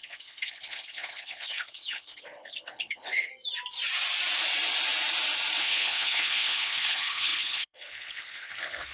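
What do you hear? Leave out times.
Masala frying in hot oil in an iron kadhai.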